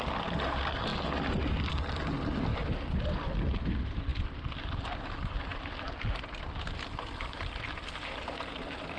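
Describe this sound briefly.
Mountain bike ridden along a dirt trail: a steady rush of tyre noise over dirt and loose stones, with scattered clicks and rattles from the bike and wind buffeting the microphone.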